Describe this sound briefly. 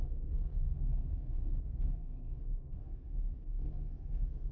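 Low rumble of road and wind noise from a moving vehicle in city traffic.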